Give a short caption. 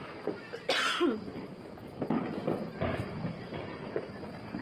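Diwali firecrackers bursting: several sharp bangs.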